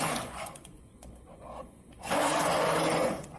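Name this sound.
immersion blender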